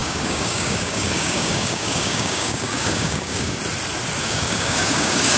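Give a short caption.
Small sea waves breaking and washing over a shallow, rocky shoreline.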